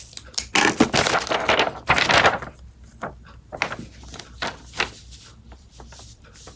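A sheet of drawing paper rustling as it is picked up and handled, with a burst of rustling from about a half to two and a half seconds in, then a few light taps and rustles.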